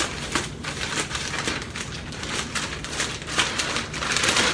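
Packaging crinkling and rustling irregularly as a mailed package is opened by hand.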